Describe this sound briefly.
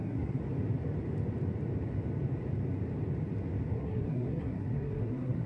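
Jet airliner cabin noise heard from a window seat beside the engine: a steady deep rumble of engines and airflow, with a faint high engine whine, as the plane makes its final approach and lands.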